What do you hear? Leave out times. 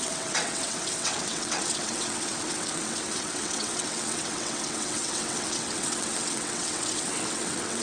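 Food sizzling on a hot, oiled grill: a steady hiss throughout, with a few sharp clicks and a faint steady hum underneath.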